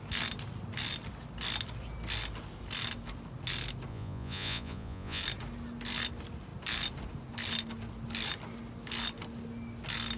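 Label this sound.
ratchet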